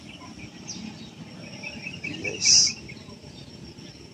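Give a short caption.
Open-field ambience: small birds chirping faintly and intermittently over a low steady rumble.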